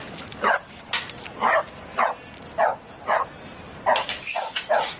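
A pit bull barking over and over in short, evenly spaced barks, about two a second. A brief high steady tone sounds about four and a half seconds in.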